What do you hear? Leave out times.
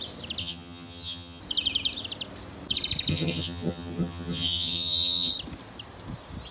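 Greenfinch calls.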